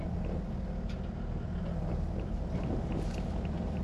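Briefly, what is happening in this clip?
Diesel engine of a New Holland compact track loader (tracked skid steer) running steadily, heard close from the front of the machine.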